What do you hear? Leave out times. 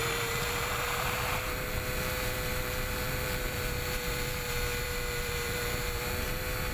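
Twin electric motors and propellers of a Parkzone Ultra Micro Mosquito RC plane, heard from a camera on the plane itself.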